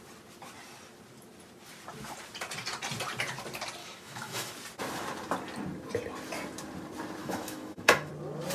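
Sponge wiping olive oil over a bathtub's surface, with light rubbing and a few small knocks. Near the end a sharp click, then a steady hum with a rushing noise begins.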